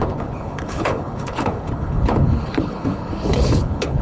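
Irregular clicks, taps and scrapes of a plastic washer water inlet valve and its wire leads being handled and slid back into the washer's sheet-metal cabinet.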